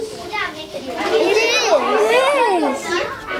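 Several young children talking over one another, with a high child's voice sliding up and down in pitch around the middle.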